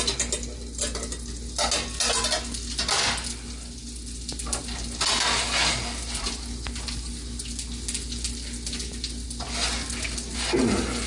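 An egg frying in a non-stick skillet with a steady sizzle, broken by clatters of a metal pan lid, tongs and pan handled on the stovetop, with the loudest knocks about three and five seconds in and fewer after that.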